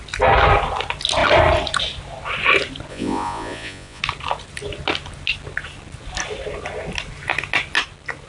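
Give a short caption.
A person biting and chewing pieces of a dry terracotta clay pot close to the microphone.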